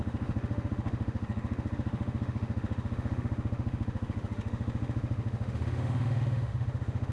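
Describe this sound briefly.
Yamaha Kodiak 700 ATV's single-cylinder four-stroke engine running steadily under way on a trail.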